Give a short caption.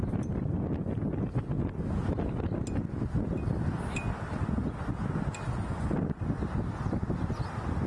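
Wind buffeting the camera's microphone outdoors.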